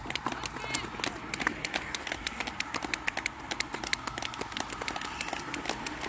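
Scattered, uneven hand clapping from a few spectators, many sharp claps a second, with voices underneath.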